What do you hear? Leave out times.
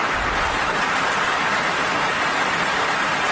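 Steady, even rain falling.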